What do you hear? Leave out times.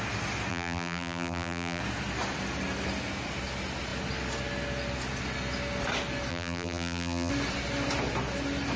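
Kobelco SK210 hydraulic excavator's diesel engine running steadily under work as it digs and swings its bucket.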